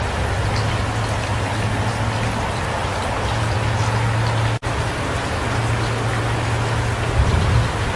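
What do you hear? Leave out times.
Steady rain falling, an even hiss of drops.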